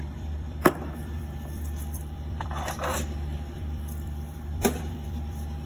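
Two sharp knocks, about four seconds apart, with a short double scrape between them, over a steady low hum: handling sounds at an espresso bar counter.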